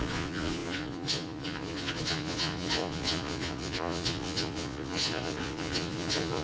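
Plastic stick stirring slime thickened with laundry-detergent activator in a silicone cup: soft rubbing and scraping with irregular little sticky clicks.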